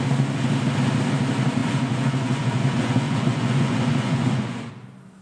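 Military snare drum roll held at an even level, fading out about four and a half seconds in, before a musket salute. A sudden loud bang comes right at the end.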